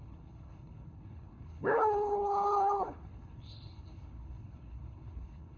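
A dog howling: one long, even-pitched note of just over a second, starting about one and a half seconds in.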